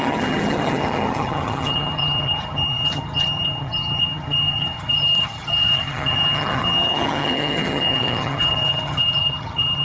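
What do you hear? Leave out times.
Cityfort electric utility vehicle manoeuvring.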